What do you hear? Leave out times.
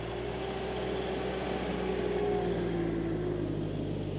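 Bobcat T300 compact track loader's diesel engine running steadily as the machine grades a dirt trail with a box-blade attachment.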